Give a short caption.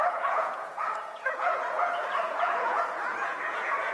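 Many dogs barking and yapping at once, a continuous overlapping chorus with no break.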